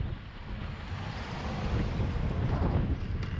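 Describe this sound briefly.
Wind buffeting the microphone of a moving bicycle with a steady low rumble.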